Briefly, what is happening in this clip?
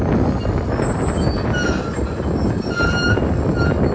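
Komatsu crawler excavator running, its diesel engine rumbling steadily while the machine turns on its steel tracks, with repeated short, high squeals from the undercarriage.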